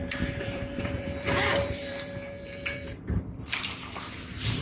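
A handbag being handled: short zipping and rubbing scrapes with a few small clicks, over the low steady rumble of a car cabin.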